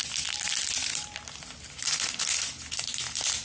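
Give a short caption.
Thin plastic packaging bags crinkling as they are handled, in irregular crackling bursts with short quieter pauses between.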